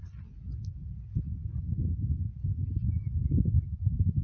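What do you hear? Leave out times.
Wind buffeting the microphone in gusts.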